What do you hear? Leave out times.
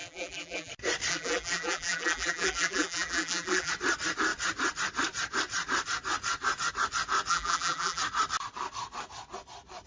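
A thin-bladed hand saw cuts across a wooden handle blank clamped in a vise, in rapid back-and-forth strokes.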